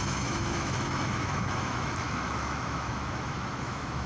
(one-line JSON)
{"title": "University, Windsor, ON, Canada - Street sounds", "date": "2015-12-06 21:43:00", "description": "Street sounds off KCF", "latitude": "42.31", "longitude": "-83.06", "altitude": "185", "timezone": "America/Toronto"}